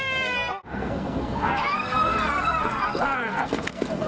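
Excited high-pitched voices: a long held call that cuts off suddenly under a second in, then, over the noise of a street crowd, another high, wavering drawn-out vocal call.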